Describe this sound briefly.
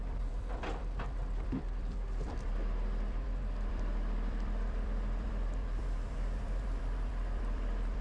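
Timber truck's engine running steadily during log loading, with a few sharp knocks and clunks from time to time.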